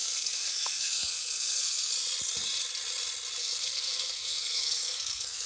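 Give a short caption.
Chain hoist being worked to lift the borewell pipe.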